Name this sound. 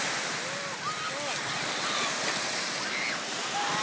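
waves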